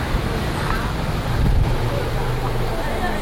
東港陸橋, 宜蘭市小東里 - In the bridge of the night market
Night market, In the bridge of the night market, Traffic Sound, Very hot weather